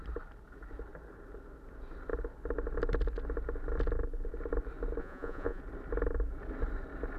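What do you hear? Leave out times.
Downhill mountain bike rolling over a dirt and gravel trail: tyres crunching and the bike rattling over bumps.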